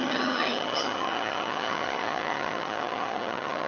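Steady murmur of an outdoor crowd, with many indistinct voices over a continuous noisy background.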